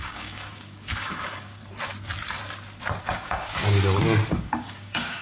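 Bavette pasta being stirred and tossed in a stainless steel pot with a metal utensil, working in the carbonara egg mixture. Several sharp clinks of metal on the pot come in the second half.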